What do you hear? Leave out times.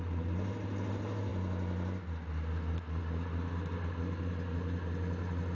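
1956 Chevrolet's engine running steadily at low revs.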